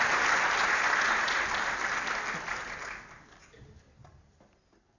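Audience applauding, a dense even clapping that begins to die away about three seconds in and fades out by the end.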